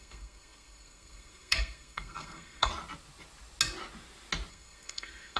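Metal spoon knocking and scraping against a pan about five times while stirring melting gummy bears in boiling water, over a faint bubbling hiss.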